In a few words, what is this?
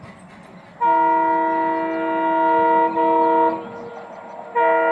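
train horn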